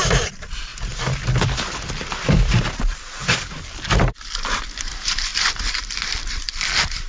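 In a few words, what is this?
drill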